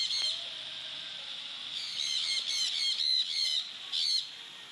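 Caged parrot-type birds, like lovebirds but larger, squawking: a few harsh calls at the start, a quick run of about seven in the middle, and one last call a second later. A faint steady high hum runs underneath.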